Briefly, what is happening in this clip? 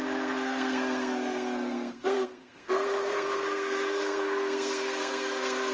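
Union Pacific Big Boy 4014's steam whistle sounding a chord in two long blasts, one short and one long: the grade-crossing signal. A steady hiss comes before it.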